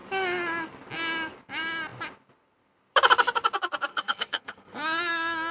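A woman playing a tune through her nose while pressing one nostril with a finger: three short nasal notes, then a rapid buzzing flutter for about a second and a half, then a longer held note near the end.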